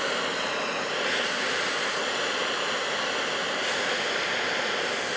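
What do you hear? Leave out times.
Hand-held gas torch burning with a steady hiss, its flame played on the rim of an aluminum wheel to preheat the metal before TIG welding.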